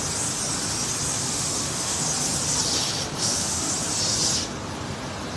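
Water spraying as plants are watered: a steady hiss that breaks briefly just past halfway and stops about three-quarters of the way through.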